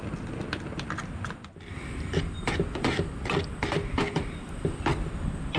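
A stirring utensil clacking and scraping against a small metal saucepan as thick cheese sauce is stirred: a quick, irregular run of sharp clicks over a low steady rumble.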